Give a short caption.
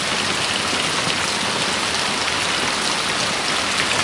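Steady rain falling: an even hiss of countless drops.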